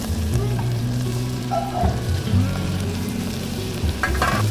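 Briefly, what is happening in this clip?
Chicken thigh pieces sizzling steadily in hot oil in an aluminium saucepan, stirred with a silicone spatula that scrapes and taps the pan now and then. Carrot and Chinese cabbage pieces are tipped in and stirred through as it goes on.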